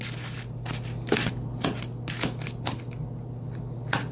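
Kitchen knife cutting spiralized zucchini and squash strands in a plastic tub, with about five sharp taps of the blade at uneven intervals over a steady low hum.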